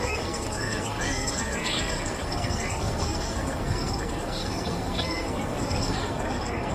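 Outdoor nature ambience: many small birds chirping and twittering, with a steady high insect trill, over an even hiss. It all cuts off suddenly at the end.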